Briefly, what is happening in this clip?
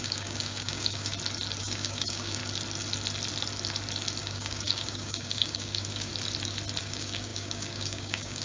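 Chapli kebab patties of spiced minced meat sizzling in hot oil on a flat griddle pan, a dense hiss with fine pops.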